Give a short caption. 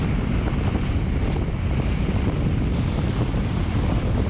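Steady rushing wind noise on the microphone with a low rumble underneath, even throughout with no distinct events.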